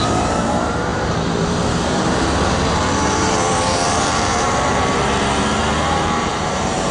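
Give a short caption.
A procession of Vespa scooters, mostly vintage two-stroke models, riding up a steep climb one after another. Several small engines overlap, each rising and falling in pitch as it comes up and passes.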